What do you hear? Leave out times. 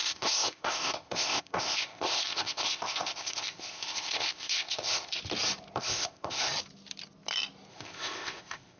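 Gloved hands rubbing and pressing transfer paper down over a vinyl stencil on a plastic disc.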